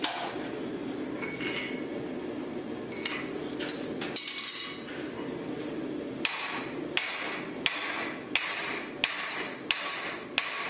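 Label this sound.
hammer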